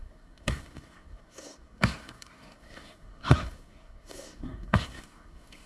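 An axe chopping a dry, dead tree branch lying on the ground: four sharp blows at an even pace, about one and a half seconds apart, with faint rustling between them.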